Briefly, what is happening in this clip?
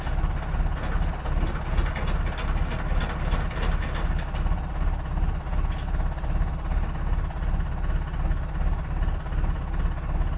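IHC 745 tractor's diesel engine idling, heard from inside the cab.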